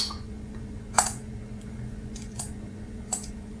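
About five isolated clicks of a computer keyboard, spaced irregularly, over a faint steady electrical hum.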